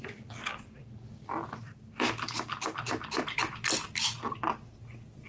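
Plastic trigger spray bottle pumped quickly about ten times, a run of sharp squirting clicks about halfway through, priming the sprayer before watering. Faint handling of the bottle comes before the clicks.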